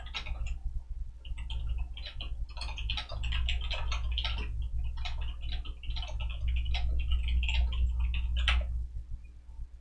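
Typing on a computer keyboard: a rapid, irregular run of key clicks that stops about eight and a half seconds in.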